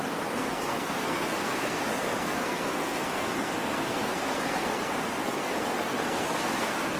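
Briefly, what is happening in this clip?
Whitewater rapids pouring over and around boulders: a loud, steady rush of churning water with no let-up.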